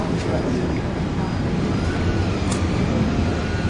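Steady low background rumble with faint distant voices, and a single sharp knock just before the end.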